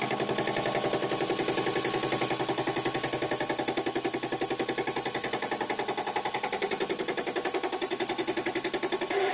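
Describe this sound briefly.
Warco WM180 mini lathe running at low speed while a parting blade plunges into a spinning flywheel blank, the cut making a fast, even pulsing.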